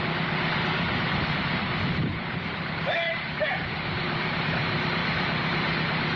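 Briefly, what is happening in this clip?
A dune buggy's engine running steadily at idle, a constant even hum, with indistinct voices talking over it at times.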